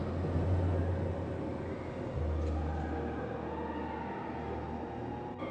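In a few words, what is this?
roller coaster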